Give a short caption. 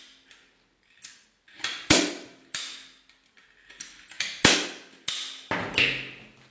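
Manual hand staple gun firing staples through upholstery fabric into a wooden chair seat board.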